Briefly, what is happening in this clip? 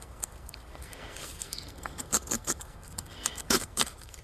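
Small knife cutting and scraping at a twine-bound wooden stick.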